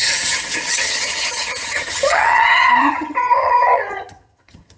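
Water spraying into a bathtub, then a wet husky gives a drawn-out howl that rises and falls, about two seconds in, followed by a few shorter yowls.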